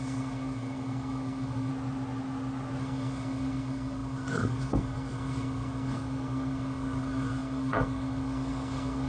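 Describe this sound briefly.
Steady machine hum in a workshop, with a few sharp knocks over it.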